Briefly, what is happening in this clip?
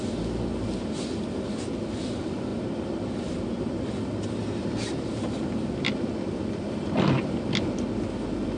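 Steady cabin noise of a car driving slowly through snow with its heater blower running.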